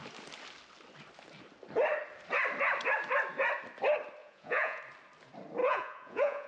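Tracking dog barking in quick runs of several loud barks, starting about one and a half seconds in.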